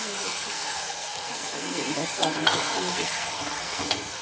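Metal spoon stirring and scraping through a chicken and potato masala sizzling in an aluminium pot, with a few sharp clinks of spoon on pot over a steady frying hiss.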